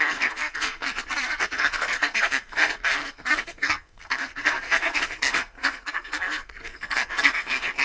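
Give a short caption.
A sequence of animal calls.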